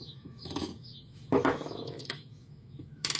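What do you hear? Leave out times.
Irregular small clicks and rattles of hard plastic on an HP 17A toner cartridge being taken apart, with a screwdriver working at the gear-side end cap.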